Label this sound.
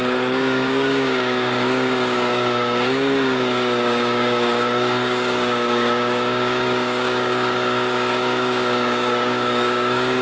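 jet ski engine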